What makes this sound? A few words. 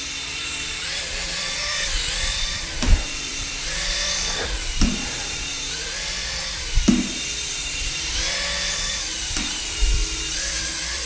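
flying toy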